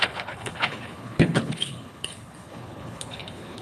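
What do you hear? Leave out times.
Scattered knocks, clicks and rustling as hands route a wire and handle a screwdriver on a relay wiring board, with a handful of louder knocks spread through, over a steady background hum.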